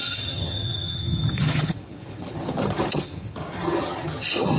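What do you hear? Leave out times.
Rabbit lure towed at speed by a lure-training machine's line, rasping and rubbing over dry grass in several rushing passes with a few sharp ticks.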